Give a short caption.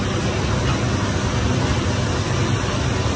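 A spatula stirs chicken and broccoli frying in a wok over a gas flame, over a steady frying noise.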